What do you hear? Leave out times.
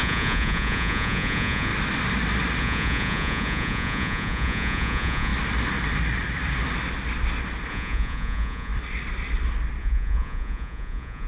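Wind rushing over a GoPro action camera's microphone on a fast straight ski run, with deep buffeting underneath.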